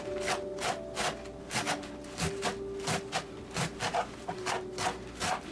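Kitchen knife chopping a bunch of chives on a wooden cutting board: sharp knocks of the blade hitting the board, about two or three a second, unevenly spaced.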